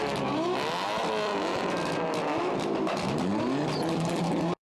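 Car engines revving over and over, the pitch sweeping up and dropping back in quick, overlapping runs. The sound cuts off abruptly about four and a half seconds in.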